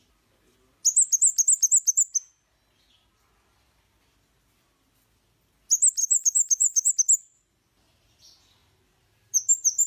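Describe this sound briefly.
Flowerpecker singing.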